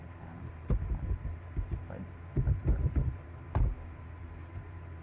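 A run of keystrokes on a computer keyboard, a password being typed: about a dozen short, thumpy taps in quick bunches over three seconds, the last and loudest near the end. A steady electrical hum runs underneath.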